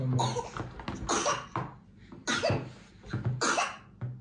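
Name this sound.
cough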